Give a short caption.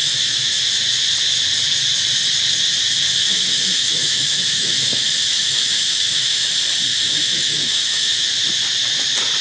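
Steady high-pitched insect chorus, unbroken throughout, with a few short clicks and taps.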